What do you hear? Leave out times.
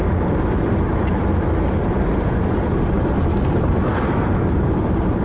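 Steady road and engine noise inside a car cruising on a highway. It swells briefly a few times.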